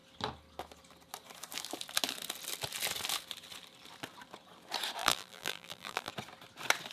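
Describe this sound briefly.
Cardboard trading-card blaster box being torn open by hand along its flap, with irregular tearing and crinkling of the packaging.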